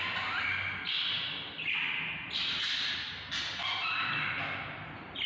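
Budgerigar chicks in the nest box giving harsh, raspy begging cheeps, about seven in a row. Each call rises in pitch and then fades.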